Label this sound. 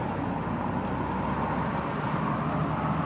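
traffic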